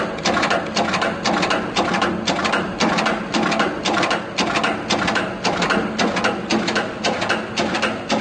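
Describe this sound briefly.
Molex power crimping press cycling over and over.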